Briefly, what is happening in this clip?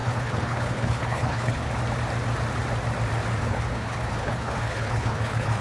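Shallow stream running steadily over rocks and pebbles, an even, unbroken rush of water.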